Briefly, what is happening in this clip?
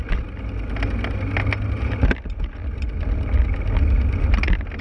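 Wind rushing over a bicycle-mounted camera's microphone while riding, a steady low rumble. Scattered sharp knocks and rattles come through it as the bike and camera mount jolt over bumps in the cycle path.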